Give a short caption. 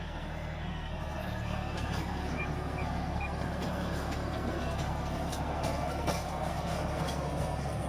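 John Deere 5204 tractor's diesel engine running steadily under load as it pulls a rotary tiller through the soil.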